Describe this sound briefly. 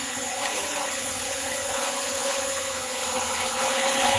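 Small quadcopter drone's propellers whirring in flight.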